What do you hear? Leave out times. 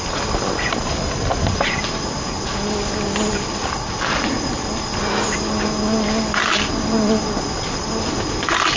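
Rainforest insects buzzing steadily at a high pitch.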